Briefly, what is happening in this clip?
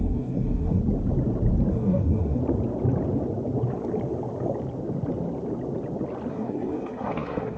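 Underwater ambience.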